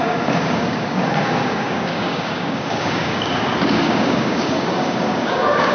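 Sports-hall ambience during a futsal match: players' and spectators' shouts and chatter echoing in the large hall. A brief high tone comes about three seconds in, and the voices grow busier near the end.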